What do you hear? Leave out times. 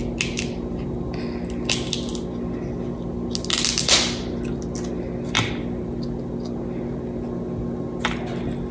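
Cooked crab leg shells cracked and snapped apart by hand: a few scattered sharp cracks.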